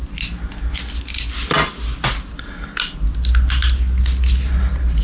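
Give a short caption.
Irregular light clicks and ticks of a precision screwdriver and small plastic phone-mount parts being handled while a hex screw is turned in.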